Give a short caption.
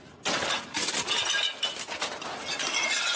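Store merchandise being swept off shelves: packaged goods and bottles crashing and clattering to the floor in a few loud, irregular bursts.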